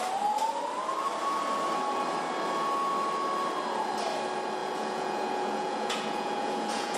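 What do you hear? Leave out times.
Electric motor of assembly-line handling equipment whining: after a click it spins up in pitch, holds.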